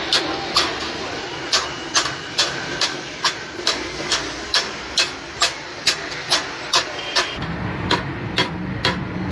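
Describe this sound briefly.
A small hammer taps a sheet-metal ring against a flat steel plate, shaping it for a milk can.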